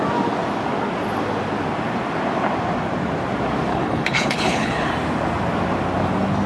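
Steady road traffic noise at a busy street intersection, cars passing, with a couple of light clicks about four seconds in.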